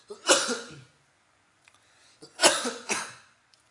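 A person coughing twice, a few seconds apart: a lingering cough that has not yet cleared up.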